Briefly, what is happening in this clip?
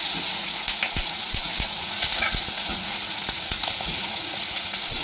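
Sliced onions, peanuts and curry leaves sizzling in hot oil in a kadhai over a full flame, stirred with a steel spoon that scrapes and clacks against the pan at irregular moments.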